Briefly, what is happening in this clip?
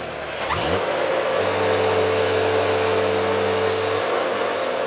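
Wood-Mizer LT40 portable band sawmill running.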